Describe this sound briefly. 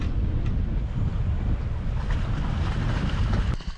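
Wind buffeting the microphone over water and boat noise.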